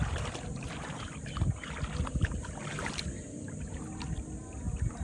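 Shallow seawater sloshing and splashing in small irregular bursts as a small child wades through it, over a low rumble of wind on the microphone.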